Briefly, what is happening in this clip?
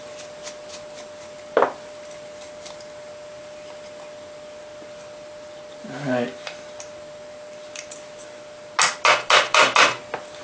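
Small metal carburetor parts and a screwdriver handled on a workbench during disassembly.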